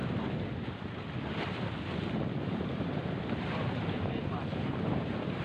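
Wind buffeting the microphone: a steady, loud, rumbling noise with no clear pitch.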